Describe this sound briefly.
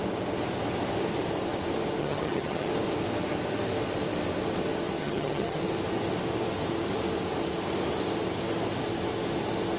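Four-flute 6 mm carbide square end mill milling a slot in SCM440 steel at 5000 rpm under flood coolant: a steady, even wash of coolant spray and machine running with a low steady hum. The cutting itself is very quiet.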